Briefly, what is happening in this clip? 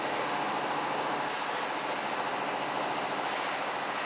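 Automatic vertical packing machine with a multihead weigher running: a steady mechanical hum with several held tones and light clicks.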